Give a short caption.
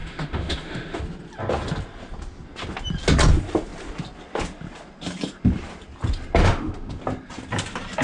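A door pushed open by hand.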